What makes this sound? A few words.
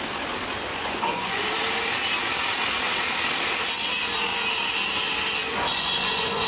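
power saw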